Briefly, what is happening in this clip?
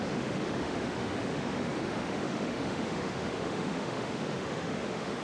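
Sea surf breaking on a sandy beach.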